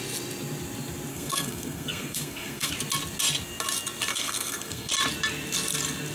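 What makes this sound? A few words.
metal tool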